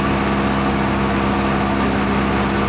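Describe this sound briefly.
Steady drone of an aircraft's motors and propellers, holding several fixed tones without change.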